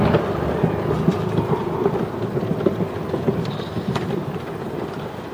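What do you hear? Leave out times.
Ride noise on a moving chairlift.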